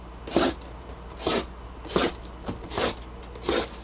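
A small blade slitting the plastic shrink wrap on sealed trading-card hobby boxes, one box after another: five short rasping strokes, a little under a second apart.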